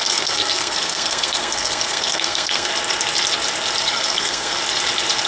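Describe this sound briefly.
Scallops searing in a stainless steel skillet, the bubbling fat sizzling and crackling steadily.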